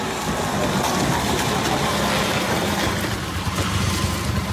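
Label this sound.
vehicle engine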